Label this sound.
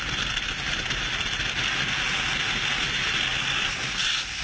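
wind noise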